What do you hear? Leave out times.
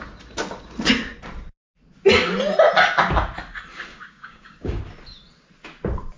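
Two people laughing, among scattered sharp clicks and knocks of handling.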